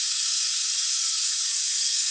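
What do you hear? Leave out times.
Metal lathe turning an aluminium billet: the cutting tool takes a light cut of about a millimetre with a loud, steady hiss.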